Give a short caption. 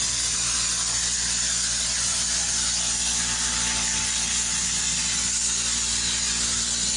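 Electric air compressor kicking on and running steadily, a loud continuous hiss over a constant low motor hum.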